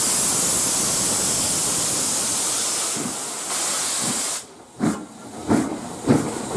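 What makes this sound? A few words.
steam locomotive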